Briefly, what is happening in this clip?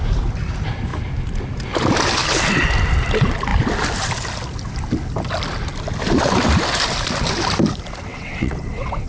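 Water sloshing and splashing around a fishing kayak at sea, in several swelling washes, over a steady rumble of wind on the microphone.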